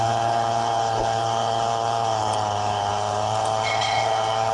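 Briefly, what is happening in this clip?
Two-stroke chainsaw ripping lengthwise through an Antipolo log to saw off a plank. The engine holds a steady high note under load, with a couple of brief dips.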